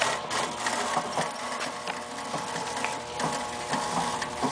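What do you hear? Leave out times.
Pallet stretch-wrapping machine running: the load turns while stretch film feeds onto it, a steady mechanical noise dense with small clicks.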